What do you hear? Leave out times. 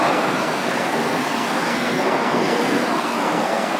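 Pressure washer spraying a fan jet of water onto wooden deck boards.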